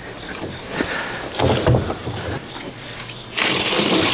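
Two sharp thumps about one and a half seconds in, as the heavy plastic stock tank is handled. Then, about three and a half seconds in, a sudden steady hiss of water from a pressure washer wand spraying into the empty plastic stock tank to clean it out.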